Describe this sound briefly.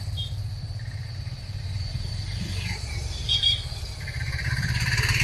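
A car approaches along the road and passes close.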